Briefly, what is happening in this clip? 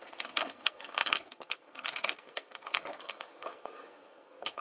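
100-mesh stainless steel wire mesh being rolled tightly by hand around a thin rod on a hard tabletop.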